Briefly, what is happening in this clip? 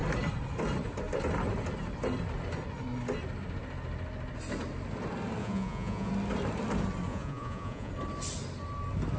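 Heil front-loading garbage truck working: its diesel engine runs and revs under hydraulic load.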